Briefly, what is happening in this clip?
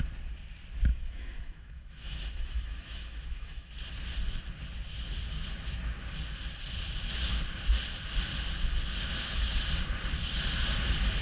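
Wind buffeting the microphone over the scraping hiss of skiing down a snow slope.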